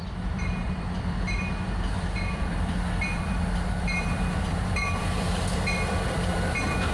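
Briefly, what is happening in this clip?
A freight train passing close by.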